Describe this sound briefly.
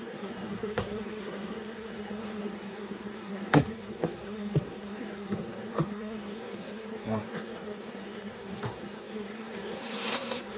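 Honeybees buzzing steadily over the frames of an open hive, a dense colony hum. A few sharp knocks sound through it.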